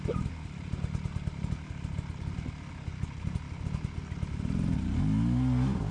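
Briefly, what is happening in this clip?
Enduro dirt bike engines running at idle with uneven throttle blips and clatter.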